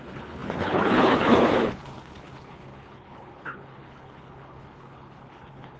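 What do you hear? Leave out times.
Mercedes Sprinter 4x4 van's engine running while its mud-terrain tyres churn through wet mud and gravel in three loud surges, the van struggling for grip and close to getting stuck.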